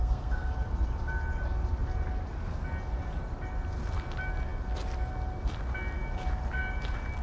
sonopoetic path, Maribor, Slovenia - walking poem
steps, blackbird, passer-by, distant cheering, stream, snow, spoken words, bells ...
6 March 2013, 18:01